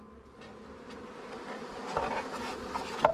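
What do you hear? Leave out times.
Honeybees buzzing around an open hive.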